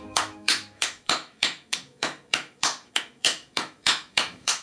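A girl clapping her hands in a steady rhythm, about three claps a second.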